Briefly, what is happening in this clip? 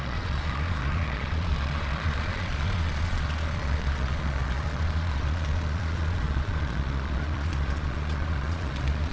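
John Deere 3650's 5.9-litre six-cylinder diesel engine idling steadily with a low rumble.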